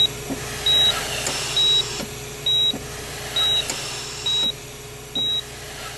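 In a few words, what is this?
heart monitor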